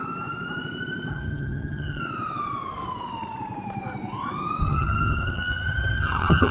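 Emergency-vehicle siren in a slow wail, rising, falling and rising again, over a low city rumble. About a second before the end, a beat with heavy kick drums comes in.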